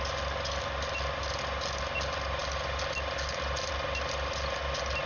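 Film projector running: a steady mechanical clatter with a low flutter several times a second, a steady hum and crackle, and a faint short high beep about once a second marking the countdown leader.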